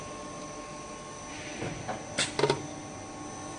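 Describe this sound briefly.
Tongda HTSII-5L double-station, three-head extrusion blow moulding machine cycling as it makes plastic bottles.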